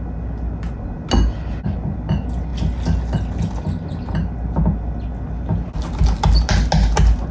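Glassware and a wire whisk clinking against a glass mixing bowl while water is added to teff flour batter: one sharp clink about a second in, scattered light taps, then a quick run of clinks and taps near the end.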